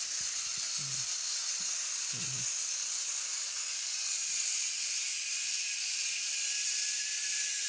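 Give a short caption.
Motorized Thomas & Friends toy train engines running on plastic track, a steady hissing whir with soft knocks.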